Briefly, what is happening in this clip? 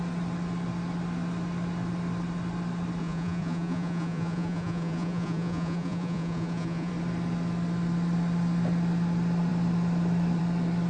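Steady mechanical hum with a strong low drone and faint steady higher whines, swelling slightly now and then.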